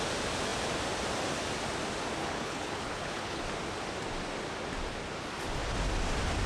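Ocean surf breaking on a beach, a steady wash of waves. A louder low rumble comes in near the end.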